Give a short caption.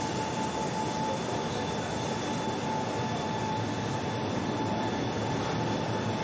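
Many outdoor air-conditioner units running together: a steady whirring rush of fans with a constant whine.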